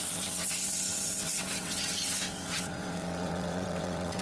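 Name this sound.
electric motor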